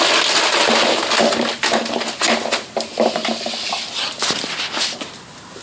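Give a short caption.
Pit bull puppies playing: claws scrabbling and pattering on a hard floor, a plastic bag and tarp rustling, and irregular clicks and knocks, with a few short puppy growls and yips.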